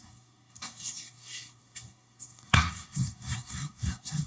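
A rolling pin worked back and forth over floured biscuit dough on a plastic cutting mat: a run of soft rolling strokes, stronger and about three a second from about two and a half seconds in.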